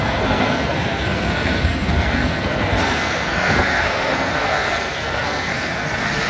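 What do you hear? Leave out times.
Intermodal freight train carrying semi-trailers passing close by at speed.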